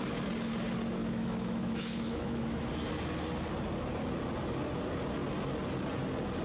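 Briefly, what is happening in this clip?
Heavy diesel engine running steadily.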